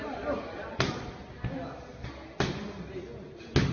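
Three Muay Thai strikes landing on a training target, about a second and a half apart, the last the loudest, over voices in the gym.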